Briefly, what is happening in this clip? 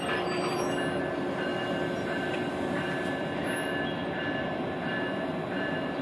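NICTD South Shore Line electric bilevel commuter train passing slowly at close range on street-running track, its wheels and cars making a steady running noise.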